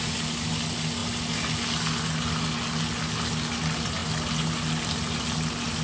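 Oil sizzling steadily around a whole marinated chicken pan-frying in a kadai on medium flame, about ten minutes into cooking. A steady low hum runs underneath.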